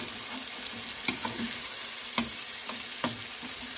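Chopped onion, green pepper and tomato sizzling in oil in a non-stick frying pan, stirred with a spoon that scrapes and clicks against the pan several times.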